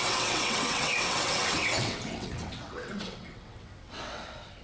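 Water running from a tap into a washbasin as someone splashes his face, stopping about two seconds in.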